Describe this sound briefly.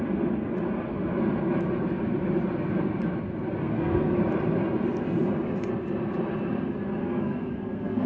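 Jet airliner flying overhead, its engines giving a steady, continuous noise.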